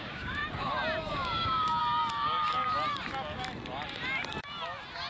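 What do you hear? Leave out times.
Children's and spectators' voices shouting at a youth soccer game.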